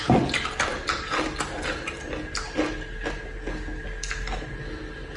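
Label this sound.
chewing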